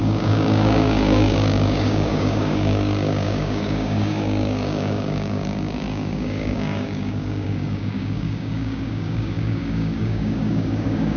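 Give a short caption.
A pack of racing karts lapping, their engines running together.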